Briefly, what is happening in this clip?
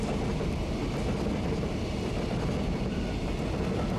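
JR Freight EF510 electric locomotive and a long rake of container wagons passing close by: a steady rumble with the clickety-clack of wheels over the rail joints.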